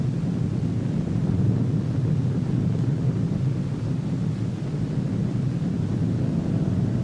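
Steady low rumble of wind and a distant aircraft engine, with a faint steady whine joining near the end.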